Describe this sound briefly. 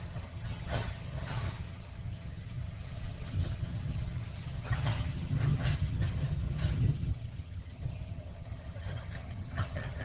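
Fishing gear being handled: rustling and knocking of a mesh keep net and bags.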